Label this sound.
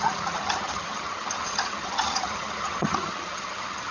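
motorcycle engine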